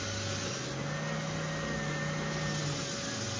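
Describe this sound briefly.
Triton oscillating spindle sander with a sanding-belt attachment, running with a wooden guitar body pressed against the belt; its motor hum dips and recovers in pitch as the wood is worked.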